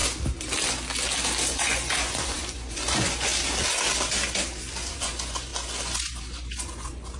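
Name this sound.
plastic bag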